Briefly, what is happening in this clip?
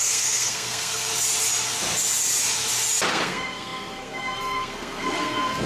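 Metal fabrication shop background noise.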